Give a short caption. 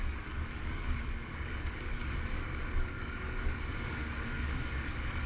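Wind rushing over a helmet-mounted camera's microphone at riding speed, with a dirt bike's engine running steadily underneath.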